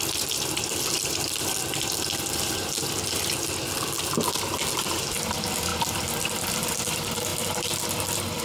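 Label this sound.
water tap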